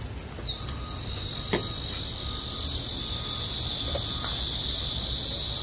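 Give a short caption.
Steady high-pitched shrilling of insects.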